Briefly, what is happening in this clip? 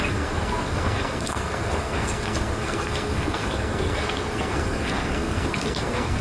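Close-miked chewing of a mouthful of food: soft, scattered wet mouth clicks.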